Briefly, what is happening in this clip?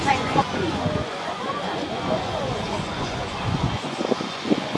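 Steam-hauled heritage train coaches running slowly into a station: wheels clattering over the rails.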